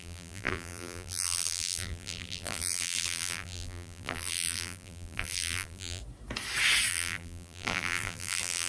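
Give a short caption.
Rubber-bladed squeegee broom sweeping cat litter granules across a wooden floor in short repeated strokes.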